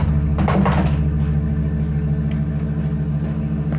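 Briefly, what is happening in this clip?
Thumps and scrapes of equipment being handled.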